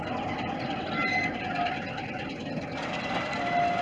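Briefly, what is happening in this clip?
Class 47 diesel-electric locomotive, with its Sulzer 12LDA28-C engine, running steadily as it hauls a train of coaches past.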